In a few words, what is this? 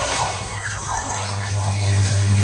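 chickens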